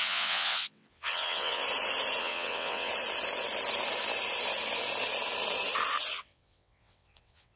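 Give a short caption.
Cordless electric chainsaw running and scoring grooves along the top of a log, with a high steady whine as it cuts.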